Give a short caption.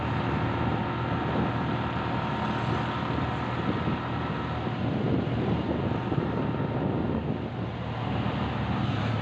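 Steady engine and road noise of a vehicle travelling along a road, with wind rushing over the microphone.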